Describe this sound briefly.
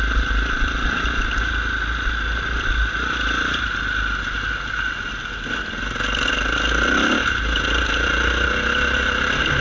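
Dirt bike engine running at a steady pitch while being ridden over rough grass, with low wind rumble on the helmet-camera microphone.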